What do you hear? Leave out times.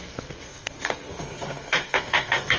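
Ferrets dooking, their excited clucking coming in quick runs of clicks as they chase and pounce on a broom.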